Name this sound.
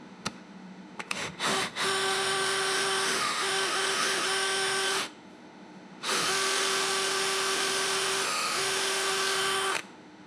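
drill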